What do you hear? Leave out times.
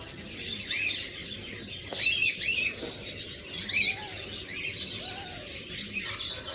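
Paneer cubes shallow-frying in oil in a nonstick pan, giving a steady sizzle. Small birds chirp repeatedly over it, in short quick calls.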